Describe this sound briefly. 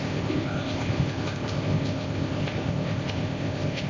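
Steady roar of a glass bangle furnace's fire and blower.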